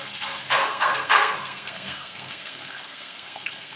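Chicken curry bubbling in a steel kadai, with a few louder liquid sloshes about a second in.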